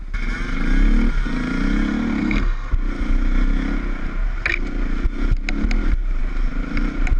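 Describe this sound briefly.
Enduro motorcycle engine running as the bike rides a rough trail, its note swelling and easing with the throttle. Sharp knocks and clatter come from the bike over the bumps.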